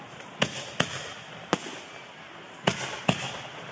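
Aerial fireworks shells bursting overhead: about six sharp bangs at irregular intervals over a steady background hiss.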